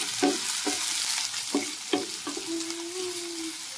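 Chopped onions sizzling in hot oil with cumin in a nonstick kadhai, stirred with a wooden spatula that scrapes across the pan several times in the first two seconds.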